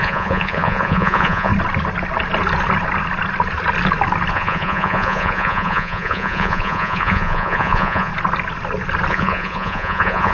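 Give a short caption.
Kayak paddling on calm water: paddle strokes splashing and dripping, with water trickling along the hull.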